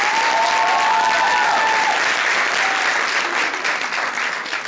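An audience applauds loudly, with a high drawn-out cheer over the clapping in the first two seconds. The applause dies down near the end.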